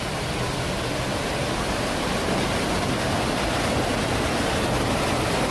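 Water of a rocky cascade waterfall rushing down over boulders: a steady, even rush that cuts off suddenly near the end.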